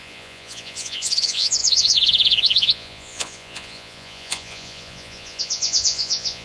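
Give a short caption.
European goldfinch singing.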